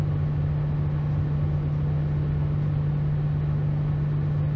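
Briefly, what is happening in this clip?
Regional passenger train running steadily, heard from on board: a constant rumble with a strong, steady low hum.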